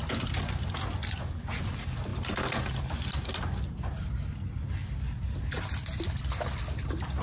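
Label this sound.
outdoor ambience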